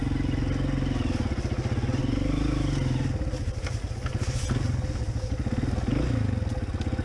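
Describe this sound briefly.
Honda CRF230F dirt bike's single-cylinder four-stroke engine running on a trail ride.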